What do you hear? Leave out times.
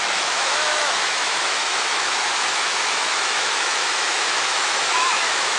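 Steady rushing of river rapids, an even hiss of fast-flowing water with no change in loudness, with faint distant shouts now and then.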